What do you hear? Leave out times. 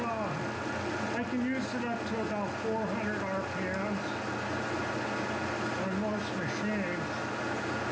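Brown & Sharpe milling machine running its spindle at about 250 RPM, spinning a Wohlhaupter boring and facing head with the head's automatic feed engaged and no cut being taken.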